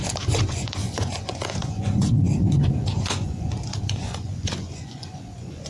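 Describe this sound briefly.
A baby handling and bumping a phone held at close range: scattered clicks, taps and rubbing on the phone.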